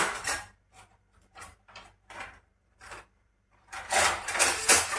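Off-screen handling noises: a loud scrape, then about five short ones spaced irregularly, then a longer, denser run of scraping and rubbing near the end.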